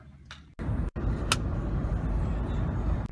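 A few small clicks and a light knock, then, about half a second in, loud rumbling road and wind noise heard from inside a moving car, which cuts off suddenly near the end.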